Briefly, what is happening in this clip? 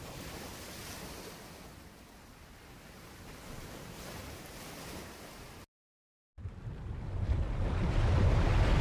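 Sea waves washing.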